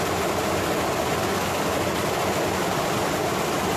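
A small waterfall pouring into a rocky stream pool: a steady, unbroken rush of water.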